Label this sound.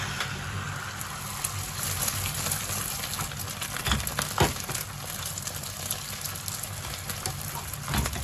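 frying egg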